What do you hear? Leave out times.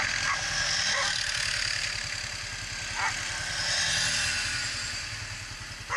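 Quad bike (ATV) engine running as it rides over rough grass, its sound rising and falling with the throttle.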